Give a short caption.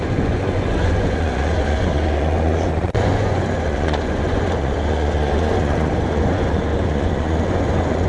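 A 2001 Yamaha YZF-R1's 998 cc inline-four engine running while ridden, heard against a heavy wind rumble on the microphone.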